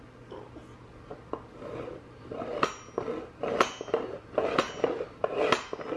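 Wooden balls clacking against a child's wooden ball-and-xylophone toy: small knocks at first, then about five sharp clacks in the second half, some with a brief bright ring from the xylophone keys.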